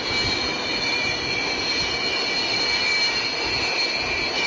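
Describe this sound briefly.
Su-33 carrier fighter jet engines.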